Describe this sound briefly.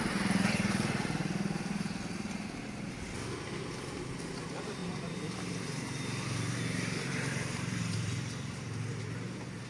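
Street traffic: motor vehicles, motorcycles among them, running by on the road, their engine rumble swelling and fading a few times, with indistinct voices.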